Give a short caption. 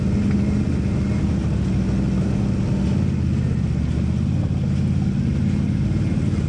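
ATV engine running steadily under power, with its low drone shifting a little in pitch as the throttle changes.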